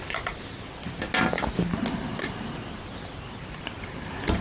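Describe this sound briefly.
Small sharp clicks and taps of a disassembled iPhone 3GS being handled, fingers working its metal frame and loose screen assembly.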